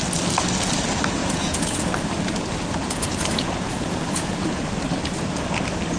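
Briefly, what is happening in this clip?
Steady rushing outdoor noise.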